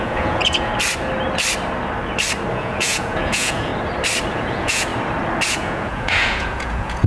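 Aerosol spray-paint can giving about ten short hissing bursts, roughly one every two-thirds of a second, dusting green paint over fishing spoons through a scale-pattern template.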